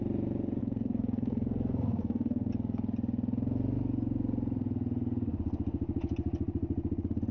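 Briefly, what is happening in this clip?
Yamaha Wolverine side-by-side's engine running at low revs with a steady pulsing beat, swelling and easing a little a few times with the throttle as the machine crawls over rock.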